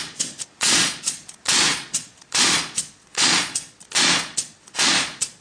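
Homemade pneumatic air rifle with a quick exhaust valve fired about eight times in quick succession, roughly once a second. Each shot is a sharp burst of air that tails off in a short hiss, with small trigger clicks between shots. The air reservoir is being emptied and is down to low pressure, which gives weak shots.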